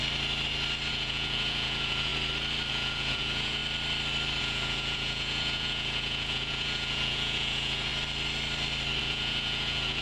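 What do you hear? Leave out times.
Stone-cutting chainsaw running steadily at speed while its bar cuts slowly into a stone block, with no revving up or down.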